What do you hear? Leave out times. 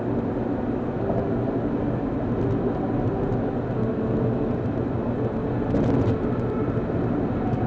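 Steady engine and tyre-and-road noise heard inside a car's cabin at freeway speed.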